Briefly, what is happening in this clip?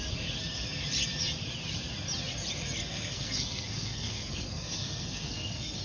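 Forest ambience: many small birds chirping in quick, repeated notes over a steady high insect hum.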